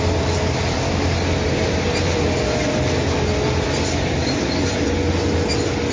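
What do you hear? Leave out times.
Groundnut harvesting machine running steadily: a loud, constant low drone with a steady whine over it and scattered light ticks.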